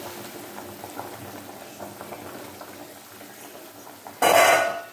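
Spiced water bubbling at a full boil in an open aluminium pressure cooker, the stage where the pot is ready for the rice. About four and a half seconds in there is one short, loud metallic clank.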